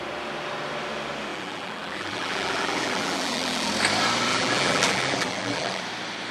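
A vehicle passing by over steady traffic noise, swelling to its loudest about four and a half seconds in and then fading.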